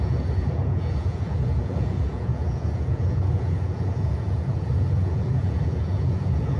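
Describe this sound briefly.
TSR electric multiple unit running at speed through a tunnel, heard from inside the carriage: a loud, steady rumble of wheels on the track.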